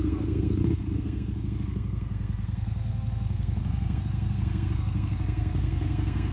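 A 1000 cc sport motorcycle engine idling steadily, with a fast, even exhaust pulse.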